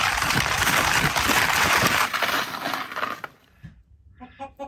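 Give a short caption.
Chickens clucking.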